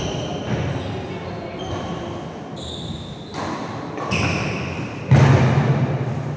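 Players' shoes squeaking and thudding on a wooden badminton court floor as they run and lunge in a rally, with a loud thud a little after five seconds in.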